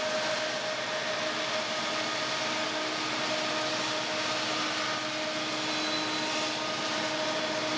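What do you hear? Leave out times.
Freight train cars rolling slowly past on the rails: a steady wheel-on-rail noise with a few held, ringing tones that come and go.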